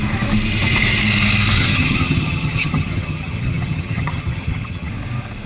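Yamaha R6 inline-four engine idling low and steady while the bike stands still, with a swell of hiss about half a second in and a few faint clicks.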